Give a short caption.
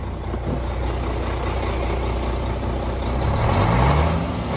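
MAN 26.510 tipper's diesel engine idling with a steady low hum.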